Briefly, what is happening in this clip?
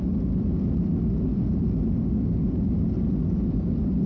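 Boeing 737 jet airliner during takeoff: a loud, steady low rumble of engines and airflow that holds level throughout.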